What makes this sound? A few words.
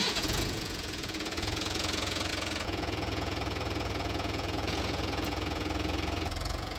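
tractor engine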